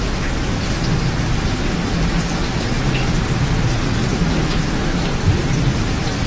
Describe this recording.
gardens sonority, kyoto rains, old wood, honey spirits, feet already cold, ears longing for rain curtains